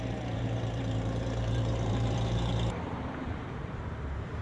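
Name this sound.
fire truck siren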